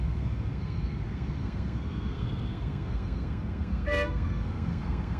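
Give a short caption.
Mixed road traffic of cars, motorcycles and a bus running and passing, a steady low rumble, with short horn toots several times.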